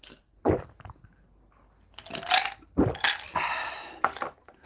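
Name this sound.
swallowing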